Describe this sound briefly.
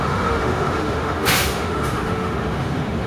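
Street ambience: a steady low rumble of passing traffic.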